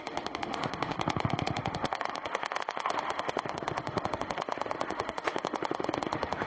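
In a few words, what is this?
machine gun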